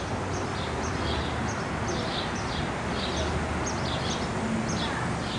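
A bird calling over and over in short, high, downward chirps, about two a second, over a steady outdoor background hiss and low hum.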